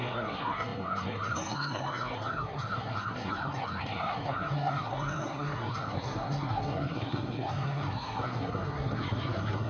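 A siren wailing up and down, about two cycles a second, over a low steady engine hum and crowd chatter; the wail fades in the last few seconds.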